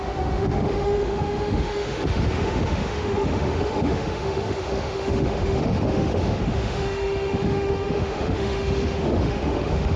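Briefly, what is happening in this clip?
Boeing 767 freighter's turbofan jet engines running at low taxi power, a steady hum.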